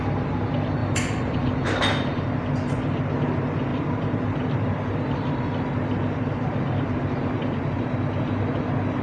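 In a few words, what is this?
espresso machine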